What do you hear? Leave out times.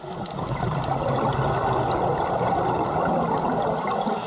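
Scuba regulator breathing underwater.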